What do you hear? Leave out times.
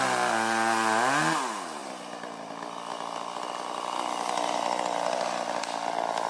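Gas chainsaw running.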